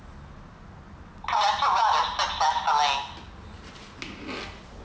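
A short recorded voice prompt, about two seconds long, from the bulb camera's small speaker, the kind these cameras play as they join the Wi-Fi network. A faint brief handling sound follows about a second later.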